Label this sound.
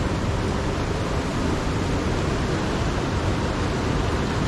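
river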